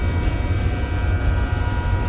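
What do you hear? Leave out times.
Stationary Korail Mugunghwa passenger train idling at the platform: a steady low drone with faint steady whining tones above it.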